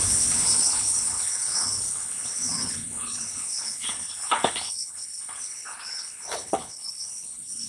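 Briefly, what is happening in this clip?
Steady high chirring of insects such as crickets.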